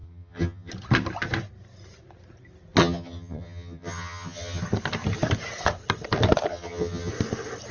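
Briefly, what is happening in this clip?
Toilet being flushed: a sharp knock.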